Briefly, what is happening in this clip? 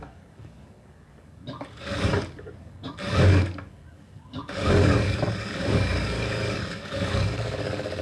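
Industrial sewing machine stitching fabric in a few short bursts.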